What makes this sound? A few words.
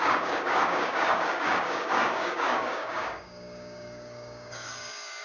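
metal deburring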